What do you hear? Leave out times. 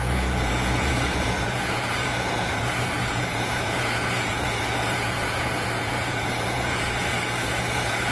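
Handheld hot air gun running steadily, its fan blowing with a low hum and a thin steady tone, while it heats a video card's GPU chip to reflow the chip's solder, a fix for a card that gives no display.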